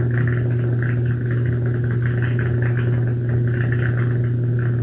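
Steady low hum with evenly spaced overtones and a faint, unevenly fluttering higher tone over it: continuous room hum from something running.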